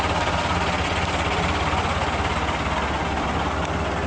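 Engine of a vintage front-engined half-cab single-deck bus running steadily and low-pitched as the bus moves slowly past.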